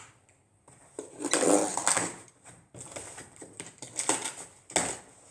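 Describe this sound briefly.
A cardboard box of books being opened and unpacked.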